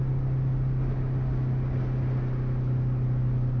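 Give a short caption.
Turbocharged Honda K20 inline-four of an Acura RSX Type-S running on the road.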